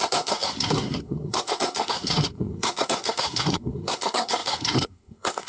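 Rifle gunfire: five loud bursts, each a quick run of sharp cracks lasting about a second that cuts off abruptly.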